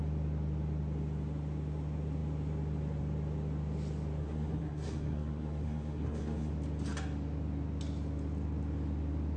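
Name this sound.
machine hum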